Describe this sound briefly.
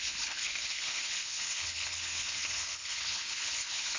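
A thick beef steak searing in hot oil in a frying pan, held on its edge: a steady sizzle with many small crackling pops of spattering fat.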